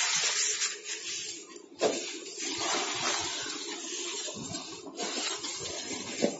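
Paper and card rustling, with scattered light taps and clicks, as the panels of a handmade cardboard gift box are handled and unfolded.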